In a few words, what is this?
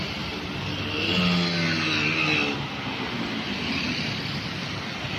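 road traffic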